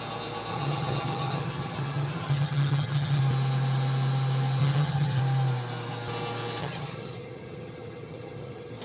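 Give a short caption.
Steady whirring of a motor or fan with several steady tones.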